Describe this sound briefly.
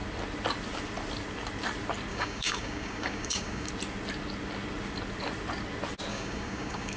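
Close-up eating sounds of a person chewing and biting momos, spicy instant noodles and grilled chicken, with scattered small wet clicks.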